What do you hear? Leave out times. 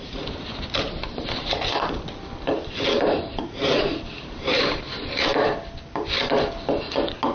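A freshly sharpened 3/4 inch chisel paring thin shavings from a pine board by hand.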